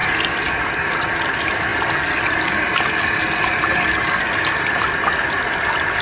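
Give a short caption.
Tap water running steadily over a hand and splashing into a washbasin, with small scattered splash ticks.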